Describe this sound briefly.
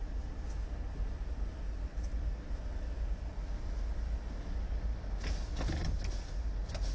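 Volvo FH truck's diesel engine running at low speed, heard from inside the cab.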